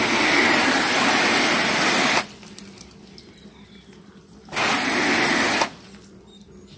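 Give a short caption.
Water spray hissing against a car's body panels in three spells that start and stop sharply.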